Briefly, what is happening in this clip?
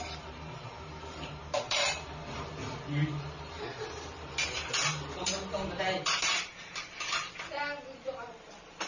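A metal spoon stirring and scraping in a wok of chili sauce, with irregular clinks and scrapes against the metal.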